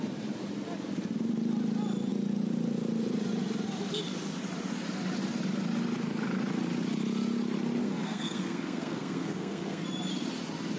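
Motorcycle engines idling close by, a steady low running hum that rises and falls a little, with onlookers' voices mixed in.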